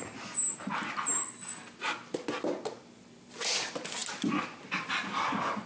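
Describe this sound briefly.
Dogs play-wrestling, a Siberian husky puppy among them: irregular yips, short barks and whines.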